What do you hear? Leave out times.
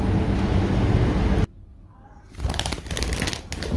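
Steady outdoor background of wind and distant traffic.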